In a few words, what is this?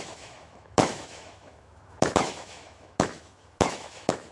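fireworks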